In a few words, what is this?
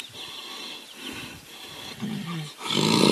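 tiger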